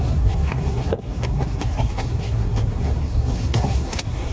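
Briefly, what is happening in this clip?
An engine running steadily at idle, with scattered light clicks and scrapes of hand-tool work over it.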